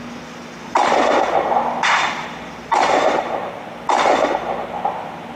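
Four carbine shots fired about a second apart, each a sharp crack that dies away quickly.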